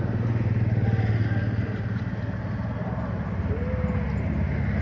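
A motor vehicle engine running steadily nearby, a low hum that swells slightly about a second in. A faint short call rises and falls near the end.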